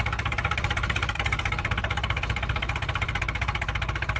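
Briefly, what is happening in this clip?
Tractor engine running steadily, with a fast, even chugging beat.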